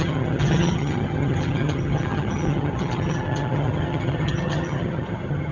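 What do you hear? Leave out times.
Interior ride noise of a Scania Citywide CNG city bus under way: a steady low rumble of the gas engine and tyres, with faint whining tones that slowly drift in pitch and scattered light clicks and rattles.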